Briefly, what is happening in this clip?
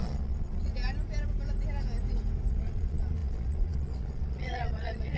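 Steady low rumble of a bus's engine and running gear, heard from inside the passenger cabin, with people's voices over it.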